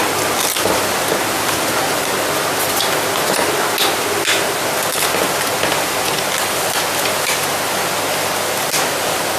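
Paper stickers being peeled from their backing and handled: faint rustling with scattered light sharp clicks and ticks over a steady low hiss.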